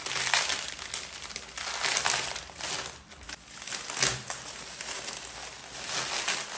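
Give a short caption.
Bubble wrap crinkling and rustling as it is pulled apart and unwrapped by hand, in irregular stretches.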